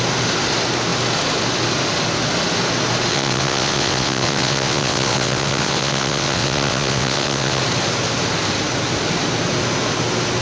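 Central-drum (CI) flexographic printing press running: a steady mechanical noise with a constant low hum underneath.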